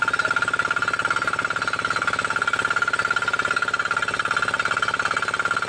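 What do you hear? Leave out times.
Small diesel engine of a Yamma water-pump set running steadily with a fast, even knocking beat while it pumps water from a tube well.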